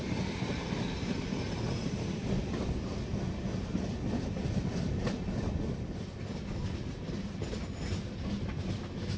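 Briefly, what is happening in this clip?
Passenger train coach running on the track: a steady rumble with wheels clattering over rail joints.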